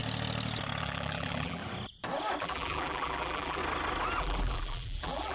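Tractor engine idling with a steady low throb. About one and a half seconds in it breaks off briefly, then gives way to a rougher engine run with a few short squeaky rising-and-falling glides.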